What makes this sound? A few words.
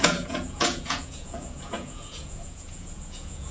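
screwdriver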